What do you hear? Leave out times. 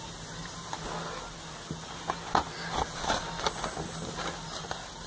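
Handling noise close to the microphone: scattered sharp knocks and taps with light rustling.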